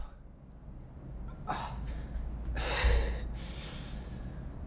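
A person gasping and breathing heavily, about five ragged breaths, the loudest about three seconds in, over a low steady hum.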